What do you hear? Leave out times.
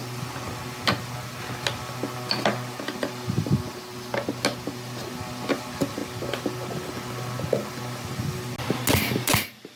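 A few scattered taps and knocks.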